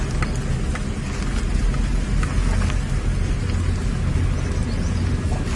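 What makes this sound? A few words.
wind noise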